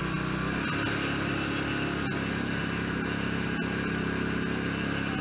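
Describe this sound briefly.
Small outboard motor running steadily.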